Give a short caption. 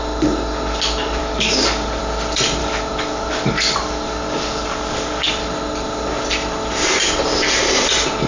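Close-up eating sounds.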